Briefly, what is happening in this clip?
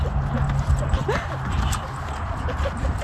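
Labrador retriever whining with excitement in short wavering whines.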